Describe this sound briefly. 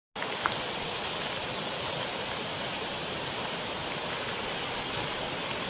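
Small creek rushing steadily over rocks and little cascades, an even hiss of running water.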